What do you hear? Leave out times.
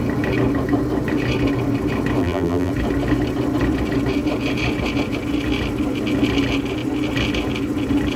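Drill press running, its twist bit cutting a hole through a chrome-plated steel bar. There is a steady motor hum under a rough, wavering grinding of the bit in the metal.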